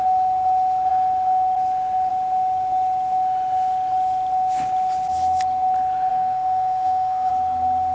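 Pontiac Aztek's dashboard warning chime repeating steadily, about three dings a second at one pitch, each fading quickly. A short rustle, like a page of the manual being turned, about five seconds in.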